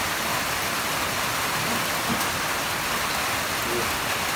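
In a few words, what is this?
pool ball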